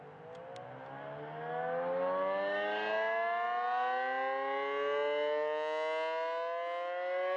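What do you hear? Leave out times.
ACA Penetrator-50 rotating civil defense siren winding up from rest during its monthly test.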